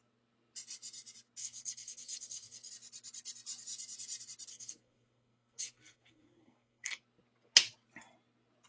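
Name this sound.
marker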